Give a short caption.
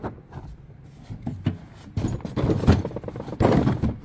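Tools being handled and shifted around in a tool box: a series of irregular knocks and clatters, with no steady mechanical sound.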